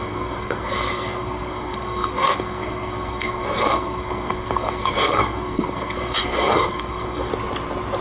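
A man slurping and chewing kalguksu noodles eaten with chopsticks: a handful of short, soft slurps and chews spread through, over a faint steady hum.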